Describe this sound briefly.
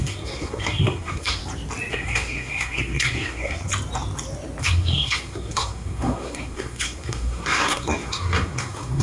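A person chewing a mouthful of instant noodles and rice at close range, with many small, irregular wet mouth smacks and clicks. Quiet, with no talking.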